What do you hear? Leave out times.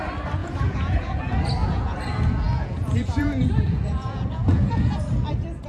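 Basketball dribbling and bouncing on a hardwood gym floor, ringing in a large hall, under constant background chatter and calls from players and spectators.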